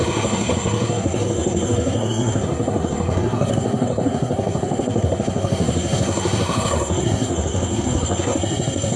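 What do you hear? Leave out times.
Steady low drone of a small motor running evenly, with a few faint soft handling sounds over it.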